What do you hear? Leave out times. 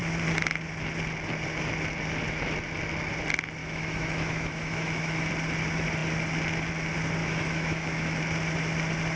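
Small vehicle engine running at a steady speed, with a handful of short sharp clicks or knocks.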